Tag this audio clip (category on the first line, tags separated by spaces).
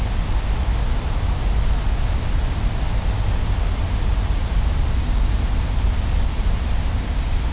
Soundscapes > Nature
field-recording raspberry-pi phenological-recording